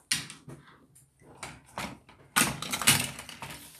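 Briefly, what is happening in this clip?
Toy packaging being handled and pulled open: irregular clicks, knocks and rustles.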